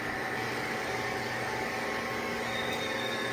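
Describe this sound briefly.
Milling machine running steadily.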